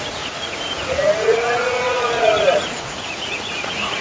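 A distant red deer stag roaring once in the rut: a single faint call of under two seconds that rises and falls in pitch. It sounds over a steady high chirring of insects.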